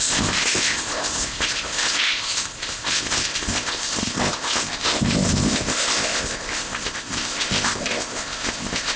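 Cardboard shipping box being handled and pulled open: rustling and scraping of cardboard with repeated sharp cracks and knocks.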